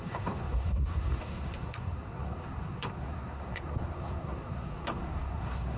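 3/8-inch ratchet on an extension and 12mm deep socket clicking in scattered single sharp ticks as a distributor hold-down bolt is worked loose. A few dull knocks about half a second in.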